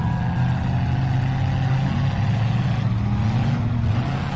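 Several stock demolition derby cars' engines running at once, with revs rising and falling as the cars drive.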